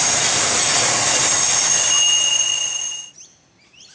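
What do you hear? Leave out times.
Freight wagons rolling past with steady wheel squeal.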